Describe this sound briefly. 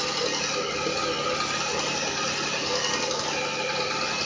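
The small 3-volt electric motor and gear drive of a popsicle-stick Theo Jansen walking machine running as its legs walk.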